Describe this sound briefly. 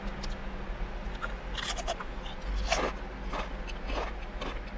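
Crunchy Sun Chips garden salsa multigrain chips being chewed close to the microphone.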